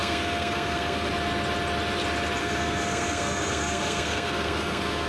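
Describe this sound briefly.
Concrete mixer truck running steadily while it discharges concrete down its chute: a low engine hum with a constant whine over it.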